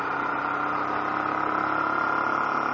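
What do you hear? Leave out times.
Honda NT700V's V-twin engine running at road speed over a steady rush of wind and road noise. Its pitch rises and falls slowly as the throttle changes.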